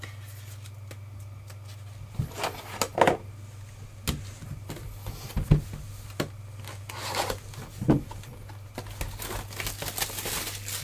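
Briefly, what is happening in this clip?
Sealed trading-card hobby box being opened by hand and its boxed packs handled: wrapping tearing and cardboard rustling, with scattered taps and knocks. A steady low electrical hum runs underneath.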